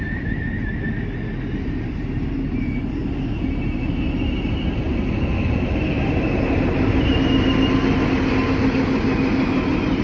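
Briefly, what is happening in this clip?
XPT passenger train rolling into the platform: a steady rumble of wheels on rails with thin, intermittent squeals.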